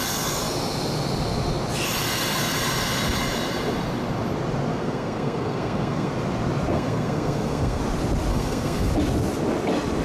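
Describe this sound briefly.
Nishitetsu 5000 series resistor-controlled electric train pulling out of a station, its motors and wheels running as it accelerates.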